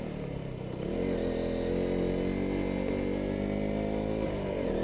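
Motorcycle engine running under way, its pitch climbing as it accelerates about a second in, holding steady, then dropping briefly at about four and a half seconds as the throttle eases or a gear changes.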